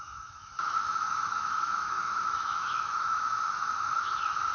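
A cicada chorus makes a steady, high, droning buzz that jumps louder about a second in. A few faint bird chirps come through about every second and a half.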